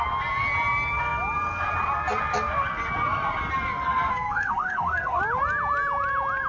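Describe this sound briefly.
Fire engine sirens sounding together.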